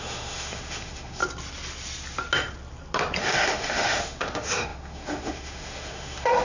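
Chopsticks and side-dish plates clicking and clattering against each other and the tabletop as dishes are handled, with a scraping stretch in the middle and the sharpest knock near the end.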